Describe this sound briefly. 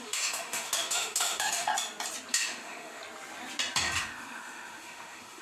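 Wooden spatula scraping and knocking spiced yogurt out of a white bowl into an aluminium cooking pot.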